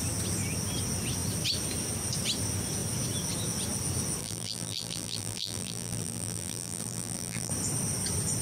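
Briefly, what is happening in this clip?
Steady high-pitched insect chorus of crickets or cicadas.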